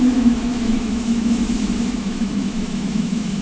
Soundscapes > Nature
Wind singing
Wind moving through electricity cables produces a howling, ghostly, and eerie effect. Field recording, taking advantage of the electric wires acting as an instrument's strings, as the wind rushes through them.
eerie, field, ghostly, haunting, howling, recording, singing, spooky, wind